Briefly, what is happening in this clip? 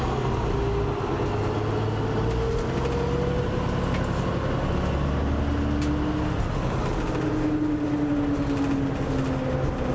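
Inside a New Flyer DE60LF hybrid articulated bus: the Caterpillar C-9 diesel's steady low drone with the GM-Allison EP50 hybrid drive's whine gliding down in pitch.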